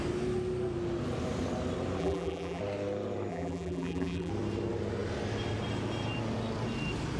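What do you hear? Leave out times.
Motor scooter riding in dense street traffic: a steady rumble of engines and road noise.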